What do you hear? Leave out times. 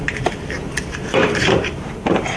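Kitchen clatter: a few sharp knocks and clicks of metal pans and utensils.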